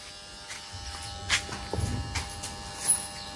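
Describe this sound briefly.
A steady electrical buzz made of several fixed tones, with a few sharp clicks and clinks.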